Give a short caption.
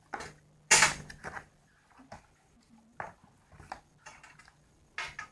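Cardboard packaging and tape being picked at and pulled loose by hand: scattered short rustles and scrapes.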